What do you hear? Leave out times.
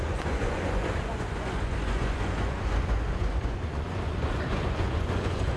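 Steady low rumble of idling vehicle engines and street traffic.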